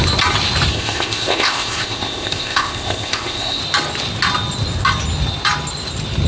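A pair of heavy horses pulling a horse-drawn plough: sharp metallic clinks from the harness and plough about every half second as the team walks, over a low rumble.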